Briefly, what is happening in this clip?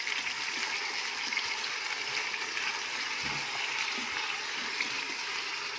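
Raw chicken pieces frying in hot oil in a steel pot: a steady sizzle, with a spatula stirring the pieces and knocking lightly against the pot now and then. This is the first stage of the fry, the chicken not yet coloured.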